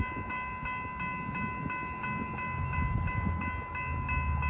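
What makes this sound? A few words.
crossing bell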